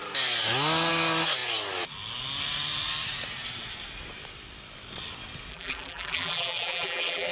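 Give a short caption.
Small two-stroke engine of a hand-held power tool revving up and down over and over, with a hiss of cutting. The sound changes abruptly a few times.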